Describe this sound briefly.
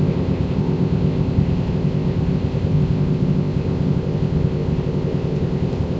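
Airliner cabin noise over the wing of an Airbus A319: a steady rumble from its IAE V2524-A5 engines with a whine on top.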